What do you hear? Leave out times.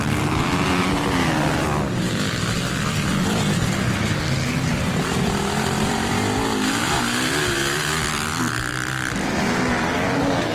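Dirt bike engines revving up and down under racing load, the pitch rising and falling again and again through gear changes and throttle on and off for corners.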